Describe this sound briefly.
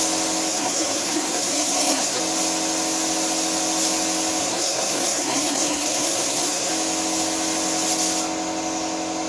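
Paint spray gun hissing steadily as it sprays paint onto a car's side door, over a constant machine hum.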